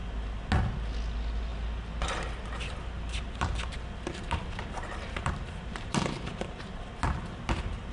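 Basketballs bouncing on a concrete court as players dribble: about a dozen sharp thuds at uneven intervals.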